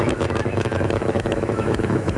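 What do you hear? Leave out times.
Space Shuttle Challenger's solid rocket boosters and main engines in ascent: a steady, loud, crackling rumble, with the main engines back at full throttle after throttle-up.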